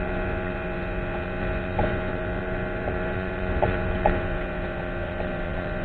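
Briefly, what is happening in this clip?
Steady hum made of many evenly spaced tones, heard underwater.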